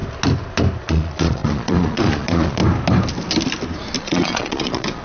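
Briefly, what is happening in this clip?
Plywood shipping crate being pried open by hand.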